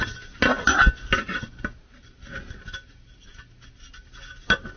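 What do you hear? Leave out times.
A punch struck against a sheet-metal air cleaner base, breaking out a stamped knockout: irregular sharp metallic strikes, some in quick pairs, each leaving the thin metal ringing briefly.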